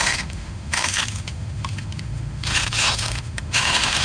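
Dry bare roots and woody trunks of an uprooted, bare-root tree crunching and scraping as a hand grips and shifts it on concrete, in four short bursts.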